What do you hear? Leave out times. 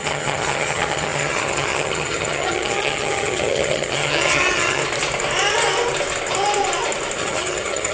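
Kerosene-fired hot-air engine fans running on the heat of their flames, giving a fast, even mechanical clatter under the whir of the spinning blades.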